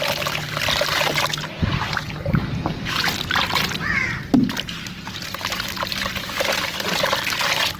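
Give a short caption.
Hands crumbling gritty sand-clay lumps into a bucket of water: grit pouring and pattering into the water, wet sloshing and squelching as the soaked pieces are mashed.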